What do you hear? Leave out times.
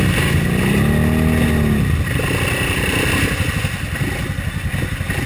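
ATV engines running in deep mud.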